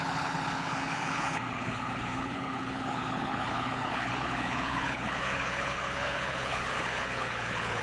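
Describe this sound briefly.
Farm tractor's diesel engine running under load as it hauls a loaded trailer up a muddy slope, its pitch rising and falling a few times.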